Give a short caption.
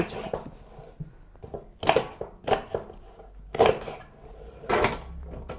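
Kitchen knife chopping a peeled onion on a wooden cutting board.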